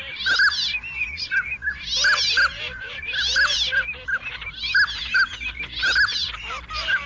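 Duck calls: loud high whistles about once a second over a quick run of short piping notes and lower arching calls, repeating in a regular pattern.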